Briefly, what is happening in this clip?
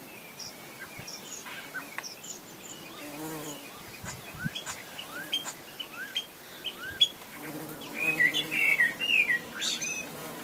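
Bumblebees buzzing, their hum coming and going as they fly about, with birds chirping and singing.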